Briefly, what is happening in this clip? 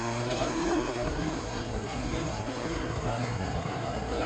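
Onboard sound of a winged 410 sprint car's methanol-fuelled V8 at racing speed on dirt. The engine pitch dips and climbs again as the throttle comes off and back on through the turns.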